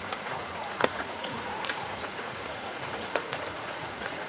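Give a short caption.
Steady outdoor background hiss with many scattered sharp ticks and taps through it.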